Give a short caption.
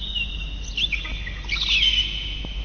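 Birds chirping and singing: a string of high warbling, trilled and sweeping calls.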